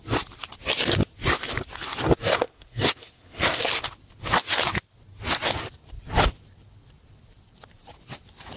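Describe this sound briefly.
Hands squeezing and pressing glossy slime, giving off a quick, irregular run of sharp clicks and pops, broken by a couple of short pauses.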